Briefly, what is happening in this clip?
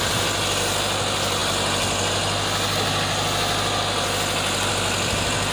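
Tractor diesel engine running steadily with a low hum as it pulls a heavily loaded sugarcane trolley.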